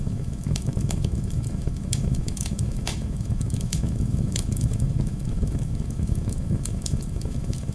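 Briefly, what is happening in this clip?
Wood fire crackling in a fireplace: irregular sharp pops and snaps over the steady low noise of the flames.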